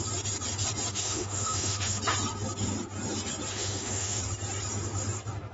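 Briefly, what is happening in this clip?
Coarse green scouring pad scrubbing a smooth countertop coated with degreaser spray, a steady rasping rub with light strokes.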